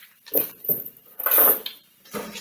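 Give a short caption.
Small beads clicking and a plastic bag rustling as beads are picked out by hand: a string of short, irregular clicks and crinkles.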